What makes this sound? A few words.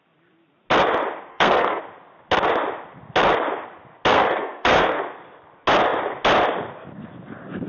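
pistol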